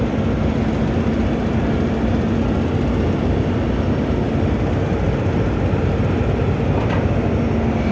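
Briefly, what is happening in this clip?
A tugboat's diesel engine running steadily under way while it tows a loaded coal barge, a constant hum over heavy engine and water noise, with a few faint knocks.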